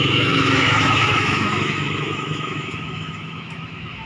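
Small motorcycle engine running as the bike pulls away and rides off, fading steadily into the distance.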